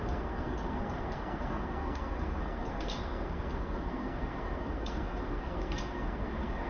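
Computer mouse clicks, a dozen or so at irregular intervals, the sharpest about three seconds in, over a steady low hum and hiss.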